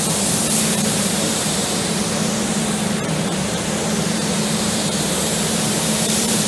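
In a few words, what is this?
spray gun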